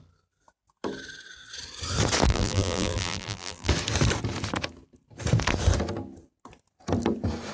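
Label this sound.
rustling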